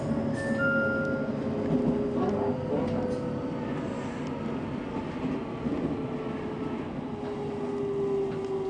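313-series electric train braking into a station: the rumble of the wheels on the rails under a traction-motor whine that slides steadily down in pitch as it slows. Two short high tones sound about half a second in.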